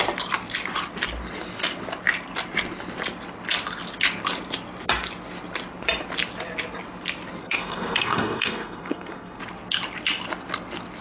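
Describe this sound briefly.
Close-miked mouth sounds of chewing and sucking on bony chicken feet: an irregular string of wet clicks and smacks.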